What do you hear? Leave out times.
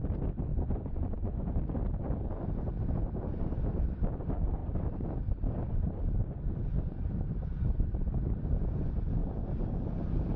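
Wind buffeting the microphone as a steady, loud low rumble.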